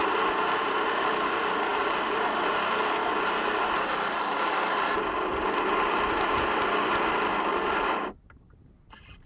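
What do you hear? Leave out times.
Small boat motor running steadily, with a faint whine in a loud, even rushing noise.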